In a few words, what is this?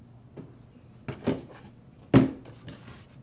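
staple gun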